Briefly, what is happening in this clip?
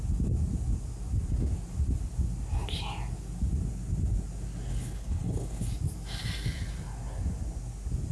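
Pencil drawing on paper resting on a table, heard as irregular soft, low rubs and taps of the strokes and the hand moving on the sheet.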